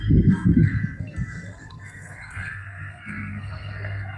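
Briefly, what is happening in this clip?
Fish pieces frying in oil and masala in a nonstick pan with a steady sizzle, stirred with a steel spatula.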